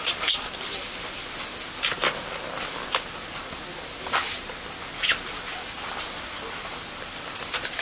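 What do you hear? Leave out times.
Scattered sharp clicks, taps and short rustles from a pet budgerigar moving about among small plastic toys on a hard floor.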